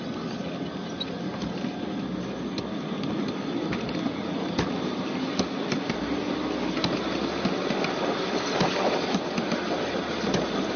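Homemade miniature sit-on train with a home-built VVVF inverter drive running along its track: steel wheels rolling on the rails with many irregular sharp clicks, under a motor whine that rises slowly in pitch through the middle as the train speeds up.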